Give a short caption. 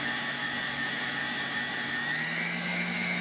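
Electric stand mixer running, beating cake batter in a metal bowl with a steady motor whine and hum.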